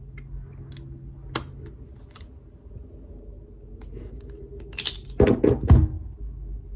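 Small clicks and taps from hands turning and handling a hard-rubber fountain pen held in a small metal tool. There is a single sharp click about one and a half seconds in, and a quick run of louder clicks and knocks around four and a half to five and a half seconds in.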